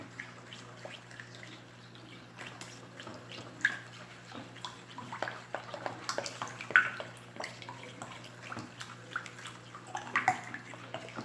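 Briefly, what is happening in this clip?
Liquid soap batter of oil and caustic soda being stirred briskly with a plastic spoon in a plastic bowl: continuous sloshing and swishing with irregular sharp clicks of the spoon against the bowl. The stirring is working in baking soda that has gone lumpy.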